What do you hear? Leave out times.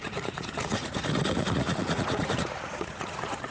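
Wooden hand drill spun fast between the palms against a wooden fireboard: rapid rubbing and scraping of wood on wood in long runs.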